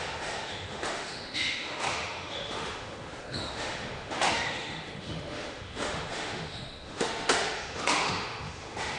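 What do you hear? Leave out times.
A squash ball struck and bouncing off the court walls and floor in sharp, irregularly spaced smacks, with voices murmuring in the hall.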